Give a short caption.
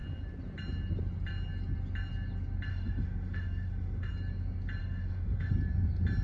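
Low rumble of an Amtrak passenger train with Amfleet coaches on the rails.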